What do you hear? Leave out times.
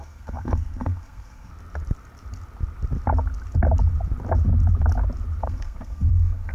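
Water sloshing and splashing around a speargun-mounted underwater camera as a spearfisher surfaces and hauls in the shooting line, over a steady low rumble.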